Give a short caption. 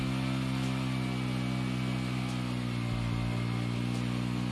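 Motorcycle engine running steadily under throttle as the rear tyre spins in a burnout, its pitch dipping and rising slightly a few times.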